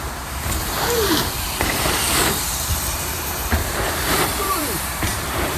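BMX tyres rolling and skimming over packed-dirt jumps, a rustling hiss that swells twice, with one sharp knock about three and a half seconds in.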